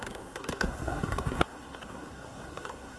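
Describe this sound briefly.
Dry twigs crackling and rustling close to the microphone as it moves through brush.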